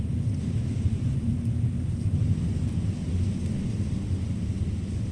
Vyzuoneles, Lithuania, wind on wires
Windy day, low hum of high voltage wires
Utenos apskritis, Lietuva, 3 May 2022